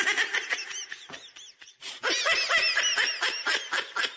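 High-pitched giggling laughter in quick repeated pulses. One run fades out within the first two seconds, then a louder run starts just after.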